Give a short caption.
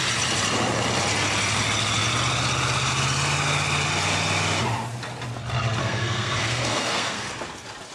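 Pickup truck engine working as it pushes snow with a front plow blade.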